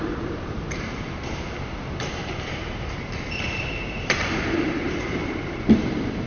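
Badminton rackets striking the shuttlecock in a rally in a large echoing gym: four sharp pings of the strings about a second and a half apart, the last two loudest. A brief shoe squeak on the wooden court comes between them.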